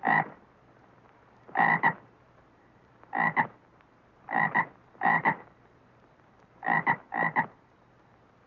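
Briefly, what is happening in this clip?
A toad calling.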